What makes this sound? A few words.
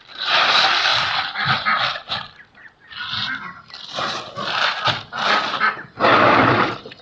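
plastic bag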